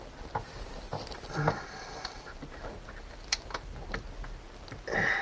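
Scattered light clicks and knocks of hands handling a boat's hydraulic steering cylinder, hoses and fittings, with one sharper click a little past the halfway point. A short breathy rush comes near the end.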